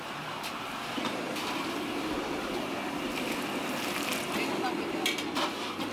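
Busy restaurant kitchen noise: a steady rumbling roar that grows louder about a second in, with a few sharp clinks and some faint chatter.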